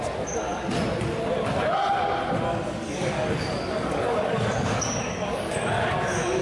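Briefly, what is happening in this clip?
Indoor basketball game in a large, echoing hall: the ball bouncing on the wooden court, sneakers squeaking in short high chirps, and indistinct voices of players and spectators.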